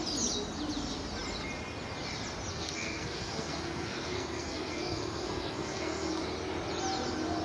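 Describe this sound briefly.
Many small birds chirping and twittering continuously, short falling chirps overlapping one another, over a steady low rumble.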